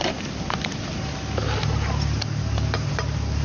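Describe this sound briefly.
Metal ladle clinking and scraping against a pot while stirring a simmering curry, in a scatter of short sharp clicks.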